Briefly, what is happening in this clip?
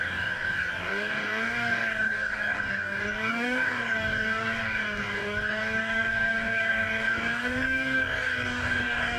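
1977 Polaris TX-L snowmobile's two-stroke engine racing at high revs, its pitch dipping and climbing again several times with the throttle and holding steady in between, over a constant high hiss.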